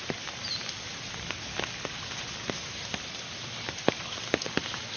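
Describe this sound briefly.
Light rain falling into muddy puddles: a steady hiss with many irregular sharp taps of single drops hitting the water.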